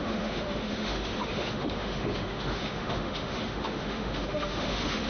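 A steady low rumble with scattered small clicks, knocks and rustles as a man pulls on his boots.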